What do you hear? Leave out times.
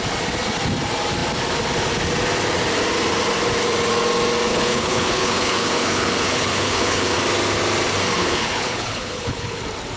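Subaru Legacy B4 2.5i's EJ25 flat-four engine revved with no load.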